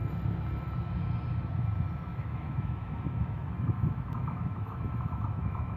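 Low, steady rumble of an approaching train of diesel-electric locomotives still some way off, mixed with wind on the microphone.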